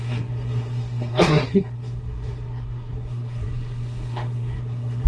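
A person coughs, a short double cough about one and a half seconds in, over a steady low hum. A faint click and two soft knocks follow near the end.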